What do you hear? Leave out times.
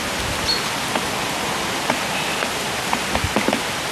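Scattered light clicks and rustles of a float rod and reel being handled and cast.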